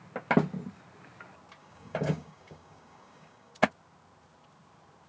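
Light clicks and knocks of small steel lathe parts being handled: the saddle, round bed rails and lead screw of an Emco Unimat SL moving against each other. There are four or five separate knocks, the sharpest a single click a little before the end.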